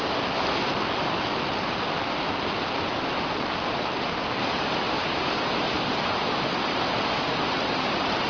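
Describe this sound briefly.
Waterfall cascading over boulders: a steady rush of white water that does not let up.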